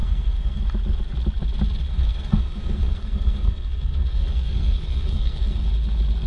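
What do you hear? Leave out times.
Weight-shift microlight trike's rear-mounted engine and pusher propeller running steadily as the trike taxis, with heavy low rumble from wind and vibration on the wing-mounted camera's microphone.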